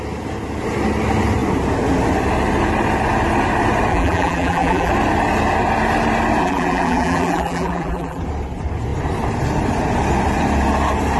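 Chevrolet SUV's engine held at high revs in a tug-of-war pull, its rear tyres spinning and scrabbling on gravel and dirt. The revs dip and then climb again about eight and a half seconds in.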